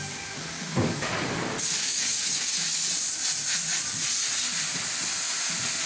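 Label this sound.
compressed air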